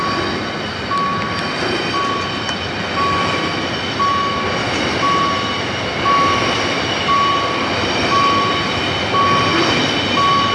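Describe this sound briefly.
Level-crossing warning signal beeping in a steady repeating pattern over the rolling rumble and rattle of a freight train of double-stacked container wellcars passing through the crossing.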